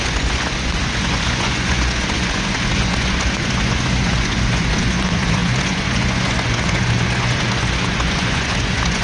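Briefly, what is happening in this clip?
Steady rain falling, an even hiss of drops, with a low rumble underneath.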